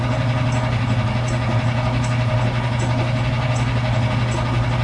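A steady low hum, with faint soft ticks now and then.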